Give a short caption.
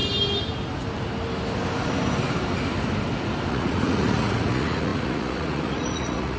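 Steady rumble of motor traffic.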